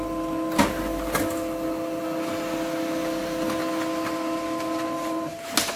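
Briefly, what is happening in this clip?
HP Laser 137fnw laser printer printing a one-page report: its motors spin up with a rising whine, run with a steady whine of several pitches and a few clicks.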